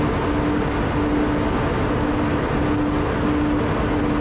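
Container gantry crane handling a container overhead: a steady loud mechanical rush, with a low tone that repeats about every two-thirds of a second.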